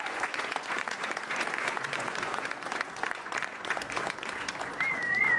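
Audience applauding, a dense steady clatter of many hands clapping, with a high wavering tone near the end.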